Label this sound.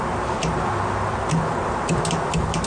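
light switch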